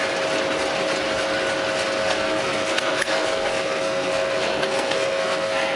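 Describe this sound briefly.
Pistachio slicing machine running: a steady mid-pitched whine over a continuous hiss as nuts are cut into thin slices.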